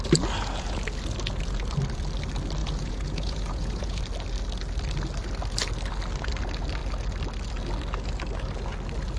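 Steady trickling, lapping water over a low rumble, broken by two sharp clicks: one just after the start and one about six seconds in.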